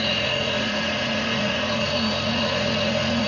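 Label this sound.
tool grinder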